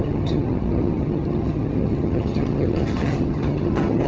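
Copenhagen Metro driverless train running along the track, heard from inside the front of the car: a steady rumble of the wheels and running gear. A few sharp clicks and knocks come near the end.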